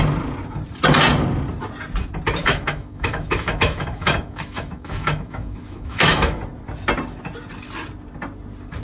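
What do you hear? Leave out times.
Table knife scraping a spread across crisp toasted germ bread: a long run of dry, scratchy clicks.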